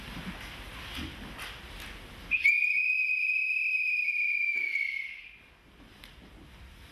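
A single held, whistle-like high tone lasting about three seconds, steady in pitch and dipping slightly as it fades out, over faint room noise with light rustling.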